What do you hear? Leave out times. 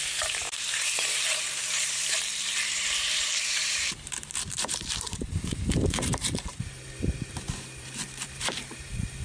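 Diced grouse breast frying in lard in a cast iron skillet over a campfire.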